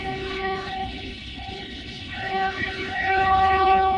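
Air horn of an LDE2100 (060-DA) diesel-electric locomotive sounding long blasts. One blast trails off about one and a half seconds in, and a second, louder one starts just after two seconds.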